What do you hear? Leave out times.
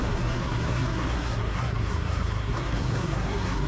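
Honda Super Cub C125's single-cylinder four-stroke engine and exhaust running under way, its pitch rising and falling a few times as the bike speeds up and slows, over steady road and air noise.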